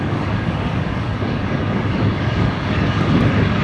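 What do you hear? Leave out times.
Aerospatiale/Eurocopter AS 332 Super Puma helicopter running on the ground: its twin turboshaft engines and main rotor make a steady noise with a constant high turbine whine.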